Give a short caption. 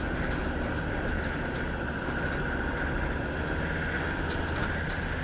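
Land Rover Defender TD5 90's five-cylinder turbodiesel running steadily as the vehicle drives off-road.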